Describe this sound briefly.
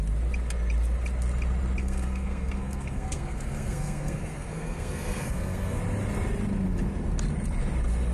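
Car cabin noise while driving: a steady low engine and tyre rumble.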